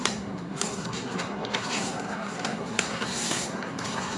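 Sheets of paper being handled and shifted on a desk: a few light taps and rustles, with a longer rustle of paper sliding about three to three and a half seconds in, over a steady low hum.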